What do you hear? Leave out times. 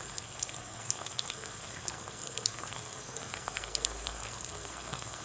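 Dough fingers (sawabe' Zeinab) deep-frying in hot oil: a soft, steady sizzle.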